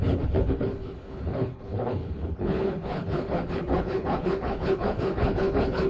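Japanese pull saw cutting across a wooden board in quick, even strokes, several a second, with a brief break about one and a half seconds in. It is sawing down knife-scored lines to form the walls of a slot.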